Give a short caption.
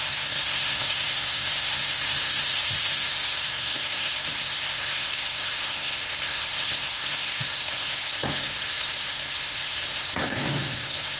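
Diced onion, garlic and ginger with sliced tomatoes sizzling steadily in oil in a frying pan as a spatula stirs them.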